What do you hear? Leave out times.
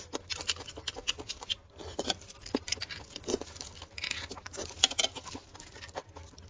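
Close-miked eating sounds of beef bone marrow being eaten: a dense, irregular run of wet chewing, lip smacks and sucking clicks.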